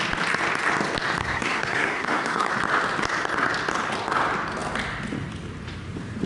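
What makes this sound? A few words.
audience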